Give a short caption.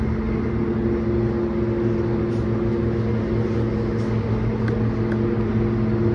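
Steady low mechanical hum made of several held tones over a soft hiss, with faint ticks now and then.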